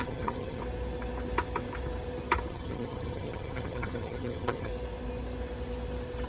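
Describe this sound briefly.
Hard plastic parts of a WaterTech Volt FX-8LI battery pool vacuum being handled and pushed together: scattered light clicks and knocks, a dozen or so, over a steady low hum.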